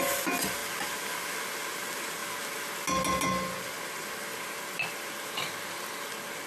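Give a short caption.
Diced onions and cumin seeds sizzling in hot oil in a stainless steel pot. A metal spoon scrapes and clinks against the pot in spells as they are stirred, with quieter stretches of steady sizzling between.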